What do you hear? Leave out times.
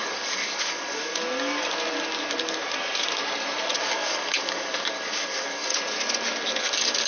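Light metallic clinks and taps of hand tools and bolts as a starter motor is unbolted.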